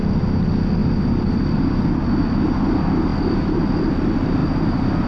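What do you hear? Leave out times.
Electric blower fan of a 12-foot airblown inflatable ghost running, a steady low rumble.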